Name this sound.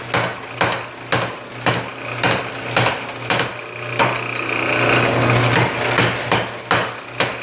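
power hammer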